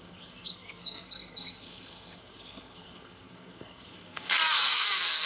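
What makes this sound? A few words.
fishing reel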